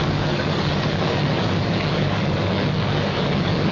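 Amphibious duck boat's engine running with a steady low drone while under way on the water, heard from inside the open passenger cabin.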